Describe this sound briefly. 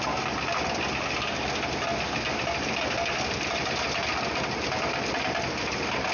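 Motorized corn sheller running steadily under load. Its engine hum is overlaid by a dense rattling crackle of cobs and kernels being threshed.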